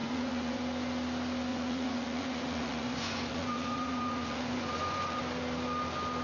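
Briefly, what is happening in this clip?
Skid steer loader's engine running steadily while it handles hay bundles, with a couple of short knocks.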